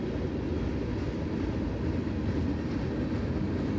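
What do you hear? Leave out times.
Cars of a BNSF manifest freight train (coil cars, covered hoppers, gondolas) rolling past.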